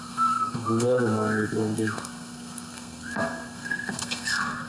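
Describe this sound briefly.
Metal spatula clicking and scraping against a skillet of frying pancakes, over a steady low hum. A person whistles a tune in short phrases, with a few brief murmurs of voice.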